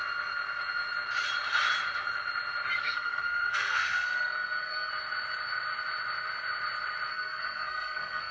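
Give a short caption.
The sound decoder of an Atlas N scale Southern Pacific SD35 locomotive is playing diesel prime-mover sound through its tiny onboard speaker as the model runs along the track.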